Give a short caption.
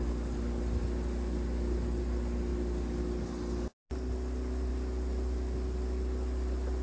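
Motorboat engine running steadily at cruising speed.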